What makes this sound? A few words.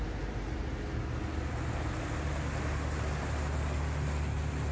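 boat engine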